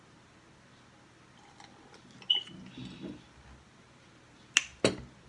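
Sipping an iced drink through a plastic straw, then the plastic cup of ice being handled and set down. There is a sharp click about two seconds in and three sharp knocks near the end.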